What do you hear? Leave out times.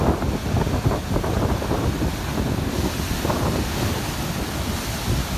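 Strong wind buffeting the microphone over the rush of rough, breaking waves and surf.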